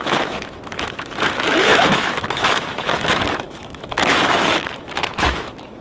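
Rustling and crinkling of clothing and gear being handled, in several irregular bursts, with a sharp knock about five and a half seconds in.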